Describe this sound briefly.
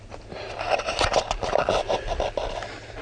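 Panting breaths.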